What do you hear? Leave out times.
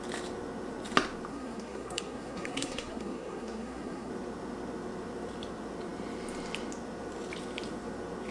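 Fillet knife slicing a burbot along its backbone and ribs on a wooden cutting board: soft wet cutting and scraping, broken by a few sharp clicks of the blade against bone or board.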